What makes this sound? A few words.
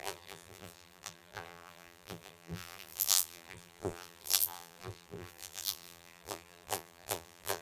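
slime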